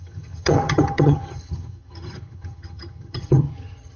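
Handling of a metal vanity light fixture with frosted glass shades on a wooden workbench: a quick run of sharp knocks about half a second in, with a brief ringing, then light rubbing and one more knock near the end.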